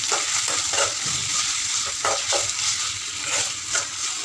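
Onions, green chillies, curry leaves and tomato sizzling in hot oil in an aluminium kadai, stirred with a metal spoon that scrapes and clicks against the pan a few times a second.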